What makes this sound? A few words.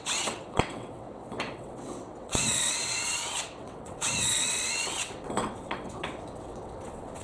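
cordless drill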